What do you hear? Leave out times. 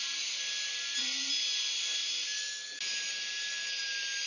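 A few handling knocks.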